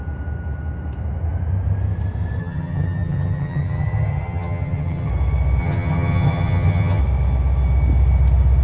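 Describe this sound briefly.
Susquehanna (NYSW) diesel-electric locomotive throttling up as it pulls away.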